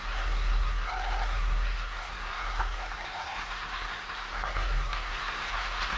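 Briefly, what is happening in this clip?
Ford Kuga SUV crawling off-road, heard from a camera mounted on the outside of the car: a low rumble with a steady crackle and scattered ticks from the tyres on dirt and grass.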